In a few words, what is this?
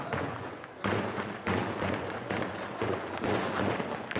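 fireworks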